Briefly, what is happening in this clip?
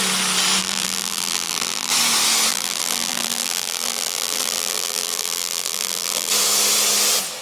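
Modified John Deere super stock pulling tractor's engine revving up.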